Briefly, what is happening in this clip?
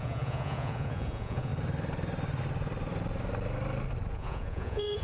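Motorcycle riding at road speed.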